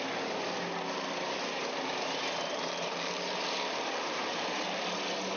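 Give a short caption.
Several street stock race cars running at racing speed, their engines a loud, steady pack sound with several engine notes rising and falling as the cars go through the turn.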